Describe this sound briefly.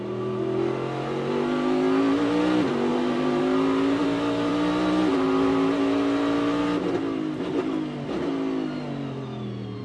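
Onboard sound of a Corvette Daytona Prototype's V8 at racing speed.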